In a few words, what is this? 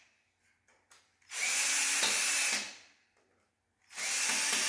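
power drill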